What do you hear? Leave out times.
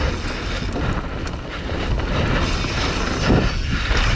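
Mountain bike riding down a trail: tyres rolling over dirt, rock and wooden boardwalk slats, with the bike rattling and clattering over the bumps.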